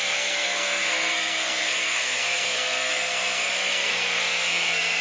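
Pickup truck's engine held at full throttle while pulling a weight-transfer sled, a loud steady drone whose pitch sags slightly over the last couple of seconds as the sled's load drags it down.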